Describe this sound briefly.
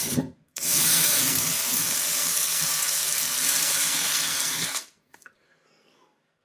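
Handheld power drill boring a larger hole through an acrylic stopper.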